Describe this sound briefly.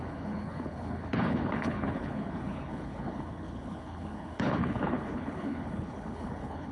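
Aerial firework shells bursting over a city.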